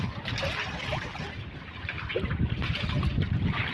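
Water lapping and trickling, with an irregular low rumble underneath.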